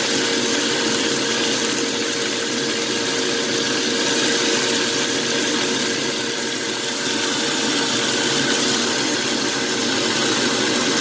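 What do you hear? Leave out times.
Strips of pork sizzling in hot oil in a frying pan, a steady hiss, with a constant mechanical hum and tone under it.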